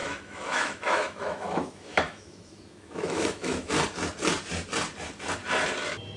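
Bread knife sawing through a crusty baguette on a plastic cutting board: a run of rasping back-and-forth strokes, a single sharp tap about one and a half seconds in, then after a short pause a second, quicker run of strokes.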